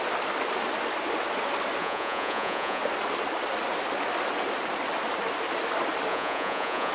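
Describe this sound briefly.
A river rushing steadily: a dense, even wash of flowing water with no breaks.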